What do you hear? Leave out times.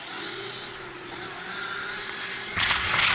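A felled log being hauled by a cable yarder's winch line, dragged through slash and brush on a slope.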